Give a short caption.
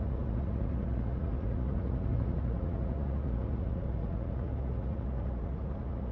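Kenworth W900L semi truck's diesel engine running steadily at cruise with road noise, heard from inside the cab.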